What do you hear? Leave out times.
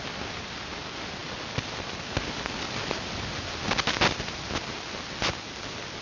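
Wind buffeting a camcorder's built-in microphone: a steady even hiss.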